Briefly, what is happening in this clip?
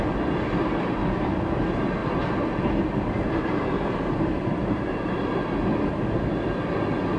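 A freight train of empty ethanol tank cars rolling steadily past a grade crossing, its wheels running on the rails in an even, unbroken rumble.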